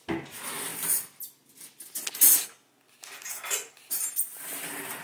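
Rummaging in a kitchen cutlery drawer for a fork: silverware clattering and the drawer knocking, in about five separate clatters, the loudest near the end.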